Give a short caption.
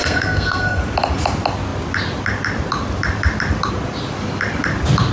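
Many light, sharp clicks in quick runs of two or three.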